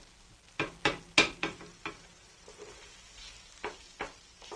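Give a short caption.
Wooden spoon knocking and scraping in a non-stick frying pan as it spreads egg whites through diced potatoes and onions in tomato sauce, over a faint sizzle.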